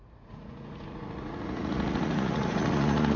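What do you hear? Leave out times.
An engine running steadily.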